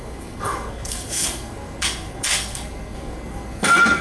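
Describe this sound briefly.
Weight plates being loaded onto a barbell: a few short knocks and clinks.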